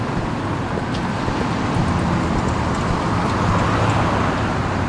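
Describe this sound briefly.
Urban street traffic.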